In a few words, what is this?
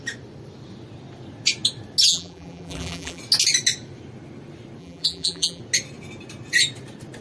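lovebird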